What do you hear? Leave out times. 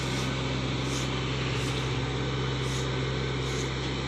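Engine of a riding rice transplanter running at a steady, even hum as the machine drives through the flooded paddy planting rows of rice seedlings.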